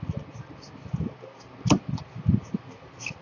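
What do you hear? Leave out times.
Baseball trading cards being handled and slid one by one off a hand-held stack.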